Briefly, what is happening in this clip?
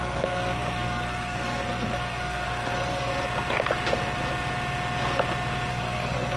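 Steady hum of an old camcorder recording with several fixed tones, broken by about ten light, scattered clicks and knocks of the camera being handled.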